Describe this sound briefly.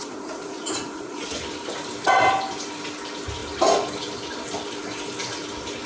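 Handling noise as a garment and small metal sewing tools are moved about: scattered light clicks and three sharp, briefly ringing clinks.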